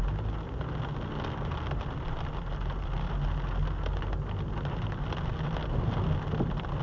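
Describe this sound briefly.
A car driving in rain, heard from inside the cabin: steady hiss of rain and wet tyres on the road over a heavy low rumble.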